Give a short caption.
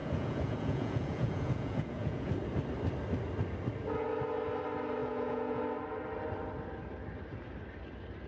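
Last LRC coaches of a VIA Rail passenger train clattering past, wheels clicking over the rail joints.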